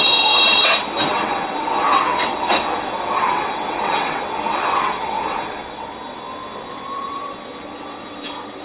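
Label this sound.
train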